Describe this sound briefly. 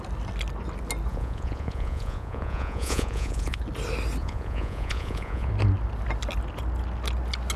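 People eating marinated beef short ribs and noodles: chewing and biting, with many small clicks and scrapes, over a steady low hum.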